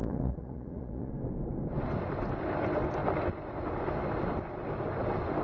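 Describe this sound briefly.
Coast Guard MH-65 Dolphin helicopter hovering close overhead: a steady, dense rotor and turbine noise with a fast, even beat of the rotor blades.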